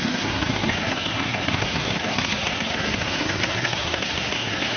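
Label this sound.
motorcycle engine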